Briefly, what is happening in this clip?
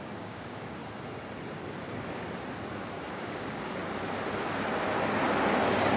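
An SUV driving past on the road.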